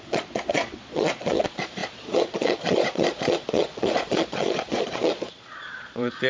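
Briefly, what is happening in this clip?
Coconut flesh being scraped out of coconut halves on a hand grater.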